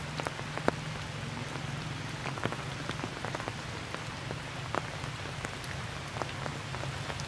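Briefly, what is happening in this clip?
Steady rain falling, with many sharp ticks of single drops over an even hiss and a steady low hum beneath.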